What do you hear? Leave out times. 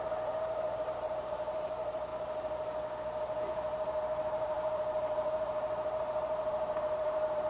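Jet airliner engines running at idle: a steady whine on one held pitch over a hiss, unchanging throughout.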